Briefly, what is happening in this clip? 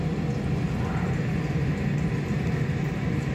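Steady low background rumble.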